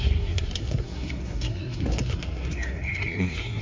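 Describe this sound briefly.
Woodland ambience around foraging wild boars: birds chirping throughout over a steady low rumble.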